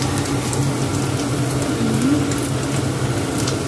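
Clam and egg omelette frying in oil in a wok over a low flame: a steady soft sizzle with faint crackles, over a steady low hum.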